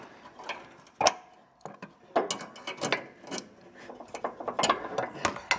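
Pliers working the metal deck-hanger pins out of a lawn tractor's mower deck: a run of metal clicks, rattles and clacks, with one sharp click a little over half a second in and a busy stretch of clatter in the middle.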